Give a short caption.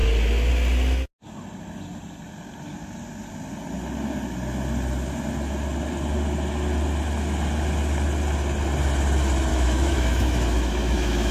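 Diesel engines of light box trucks running steadily under load on a steep grade.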